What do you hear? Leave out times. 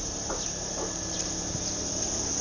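Steady high-pitched insect trilling over the low, even hum of an idling vehicle engine, with a few faint light clicks.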